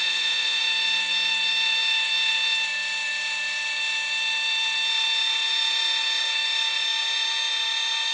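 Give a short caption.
12-volt electric linear actuator with a 12-inch stroke running under battery power, a steady high whine from its motor and gearing as it pushes the snowplow blade round to angle it.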